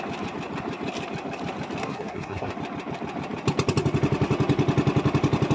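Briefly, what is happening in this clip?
Small fishing boat's engine running with a fast, even knock.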